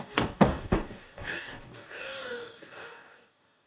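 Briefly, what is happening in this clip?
A person breathing hard and wheezing in fright.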